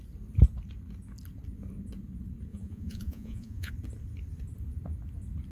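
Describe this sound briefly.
A person biting into and chewing a ripe fig.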